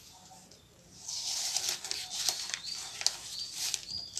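Clear plastic file crinkling and rustling as glitter paper sheets are slid into it, starting about a second in, with three short high squeaks near the end.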